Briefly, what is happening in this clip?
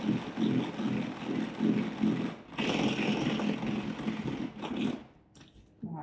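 Tupperware Speedy Chef 2 hand-crank mixer whirring as it is cranked on speed 1, its plastic gears spinning the whisks through batter in the pitcher.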